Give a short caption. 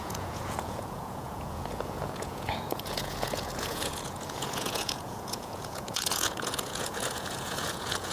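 Plastic zip-top bag crinkling as chopsticks pick slices of raw ribeye out of it.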